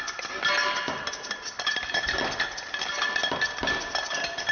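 Dishes and cutlery clinking in a quick, irregular run of small clicks, with a thin steady high tone underneath.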